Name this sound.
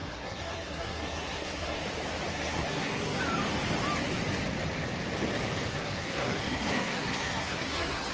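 ocean surf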